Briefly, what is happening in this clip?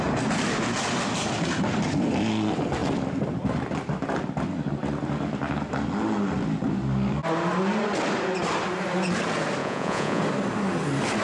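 Rally car engines revving hard on a stage, the pitch climbing and dropping again and again with throttle and gear changes.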